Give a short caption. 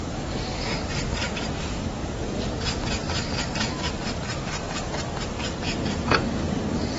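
Bristle paintbrush scratching in quick, rapid strokes as flaxseed oil is brushed onto a carved cedar S-hook, with a few light knocks scattered through.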